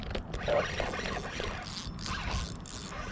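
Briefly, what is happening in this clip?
Spinning rod and reel worked while a hooked fish is played: scattered clicks and rattles from the reel and rod handling.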